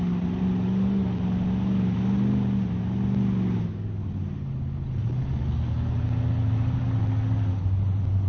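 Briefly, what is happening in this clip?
Mega truck's big engine running and revving through a mud bog, its pitch rising and falling, with bursts of rushing mud and water spray.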